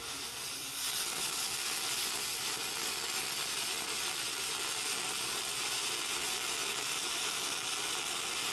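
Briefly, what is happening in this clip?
Lincoln Magnum 250LX spool gun MIG welding one-inch aluminum, the arc running as a steady, dense hiss and crackle while a multi-pass bead is laid. It runs at about 425 inches a minute of wire at 25 volts, electrode positive.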